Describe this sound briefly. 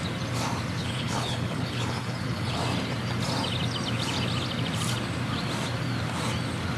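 Pasture ambience.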